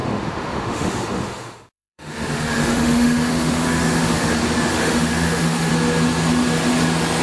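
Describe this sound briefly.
A ScotRail Class 170 Turbostar diesel multiple unit runs along the platform with a rough, rumbling rush of noise.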